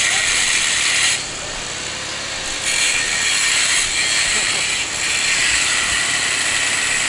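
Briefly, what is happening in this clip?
Corded angle grinder with its disc cutting into the steel frame of a shopping cart: a continuous grinding screech, broken by a few short pauses as the disc comes off the metal and the motor speed dips and rises.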